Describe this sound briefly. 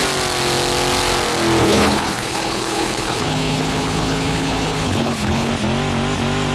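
Supercharged burnout truck engine held at high revs during a burnout, dipping and climbing again several times, with a steady hiss of spinning tires over it.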